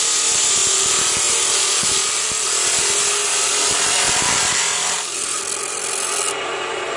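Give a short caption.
Homemade abrasive chop saw's cut-off wheel grinding through a clamped bundle of thin steel rods: a loud, steady grinding hiss.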